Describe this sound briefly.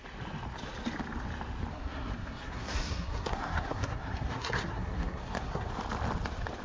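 Wind rumbling on the camera microphone while riding an e-mountain bike, with scattered clicks and knocks from the bike rattling over the trail.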